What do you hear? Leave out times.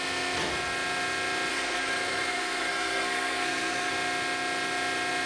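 Hydraulic power unit of a 200-ton down-acting hydraulic press running steadily, a whining hum of several pitches held level throughout.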